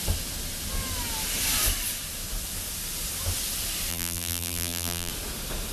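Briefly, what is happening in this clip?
Narrow-gauge steam train running, heard from an open carriage window.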